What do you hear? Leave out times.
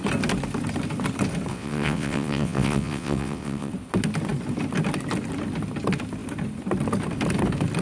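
A steady shower of rain falling and pattering on hard surfaces, with many separate sharp drop ticks throughout.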